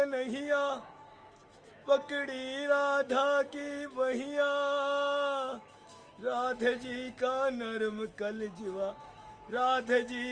Jodhpur, Rajasthan, Inde - Jodhpur - Ambiance temple
Jodhpur - Rajasthan
Un chauffeur de rickshaw s'amuse de mon matériel de "preneur de son" et tient à m'interpréter un chant à la gloire des divinités hindous.
Foxtex FR2 + Audio-Technica AT825